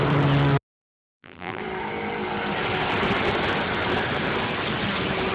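Race car engines running hard at high revs as cars come up the street, loud throughout. The sound breaks off suddenly for about half a second just under a second in, then the engines come back.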